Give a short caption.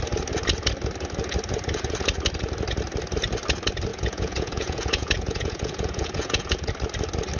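Small single-cylinder air-cooled stationary engine running steadily with a fast, even beat.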